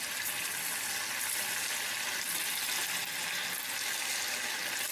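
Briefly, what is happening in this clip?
Hot oil sizzling and bubbling in a steel kadai as potato and rice-flour snacks deep-fry, with scattered clinks of a metal slotted spoon against the pan.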